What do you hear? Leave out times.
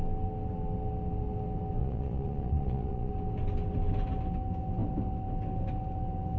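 Running sound inside a Kintetsu Ise-Shima Liner limited express car: a steady low rumble of wheels on rail, with several faint motor tones sliding slowly down in pitch.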